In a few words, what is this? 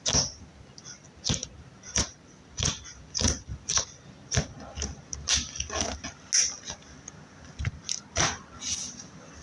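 slime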